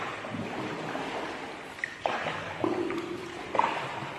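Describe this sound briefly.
Water sloshing under a paddled tour boat.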